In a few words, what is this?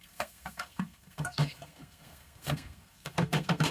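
goat hooves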